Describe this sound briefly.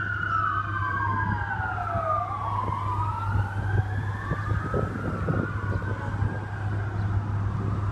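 Emergency vehicle sirens on a slow wail, with two rising-and-falling tones crossing each other, over a steady low hum.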